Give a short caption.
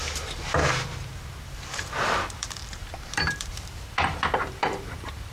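NP231 transfer case shafts and drive chain clinking and knocking against the aluminium case as they are worked into place by hand.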